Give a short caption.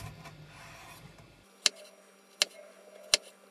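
Kitchen knife slicing and dicing tomatoes on a wooden cutting board: irregular sharp taps of the blade striking the board.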